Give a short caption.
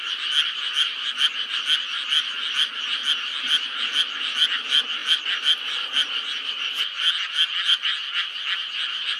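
A dense chorus of many frogs calling at once, the spring breeding chorus: a steady, high-pitched din made of rapid, overlapping pulsed calls.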